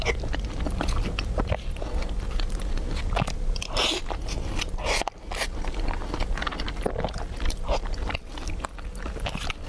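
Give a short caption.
Close-miked eating: a person chewing and biting mouthfuls of rice, with many small wet clicks and crunches, and a metal spoon scraping a plastic takeaway container.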